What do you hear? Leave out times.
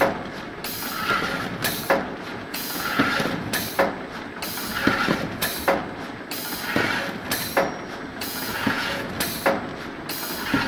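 Pneumatic paper-core cutting machine running in its automatic cycle: sharp clacks from the cylinders and valves.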